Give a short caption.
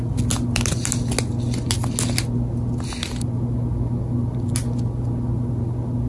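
Small clear plastic zip bags of square resin diamond-painting drills crinkling and crackling as they are handled.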